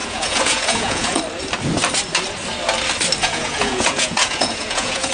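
Metal cabinet hinge parts clinking and clattering against one another: many irregular, sharp metallic clicks.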